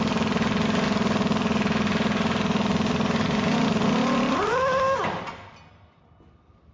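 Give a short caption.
Pneumatic impact wrench hammering on a bolt of a planter row unit's parallel arm.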